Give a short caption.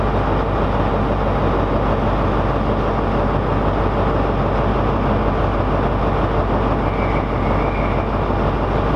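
InterCity 125 power car's diesel engine idling steadily at the platform.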